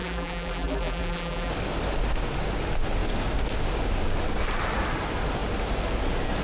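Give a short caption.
Takoyaki batter sizzling in the hot Teflon-coated pan of a gas takoyaki machine, with light clicks and taps of wooden sticks turning the balls in their holes.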